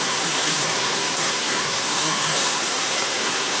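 Steady room tone between spoken passages: an even hiss with a faint low hum.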